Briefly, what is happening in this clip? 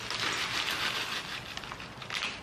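Popcorn being poured out of crinkly plastic snack bags into a glass bowl, with the kernels hitting the glass and each other and the bags rustling.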